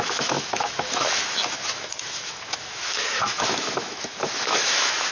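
Handling noise as the camera is picked up and moved: scattered light clicks and knocks with clothing rustling, and one sharper click about two seconds in.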